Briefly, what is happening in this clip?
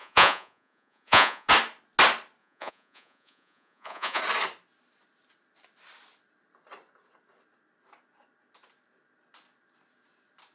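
Rubber mallet knocking on an edge-glued white oak panel held in pipe clamps, tapping the boards level: sharp knocks in quick groups of two to five.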